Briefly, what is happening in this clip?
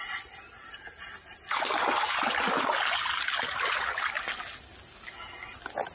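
A steady, high-pitched chorus of crickets and other insects throughout.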